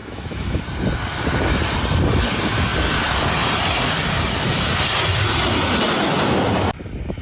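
Ryanair Boeing 737 on final approach, its jet engines and rushing air building to a loud roar as it passes low overhead. The roar cuts off abruptly about seven seconds in, leaving a quieter, lower rumble.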